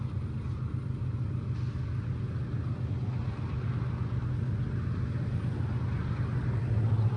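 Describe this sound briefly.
Diesel locomotives of a BNSF stack train rumbling as the train rolls slowly to a stop to tie down.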